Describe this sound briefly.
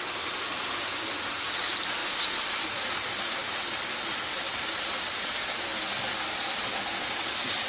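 Steady whirring hiss of scale model trains running on the layout's track.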